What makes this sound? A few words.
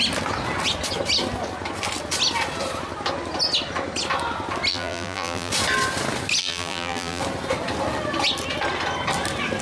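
house sparrow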